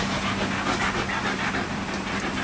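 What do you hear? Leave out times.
Shiba Inu panting softly and quickly with its mouth open, restless and agitated by thunder.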